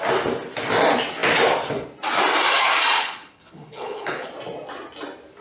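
Handling noise as cables and wiring are pulled and sorted inside a wooden shipping crate: irregular rubbing and scraping, the loudest a scrape lasting about a second, a little over one and a half seconds in, then quieter rustling.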